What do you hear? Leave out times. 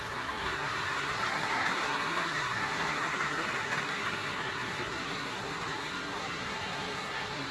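A parked fire department ladder truck's diesel engine running steadily at idle, a low even hum under a steady hiss of road traffic.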